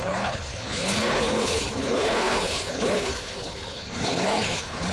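Formula Offroad buggy's engine revving hard under load on a steep dirt climb, in about four separate rising and falling surges.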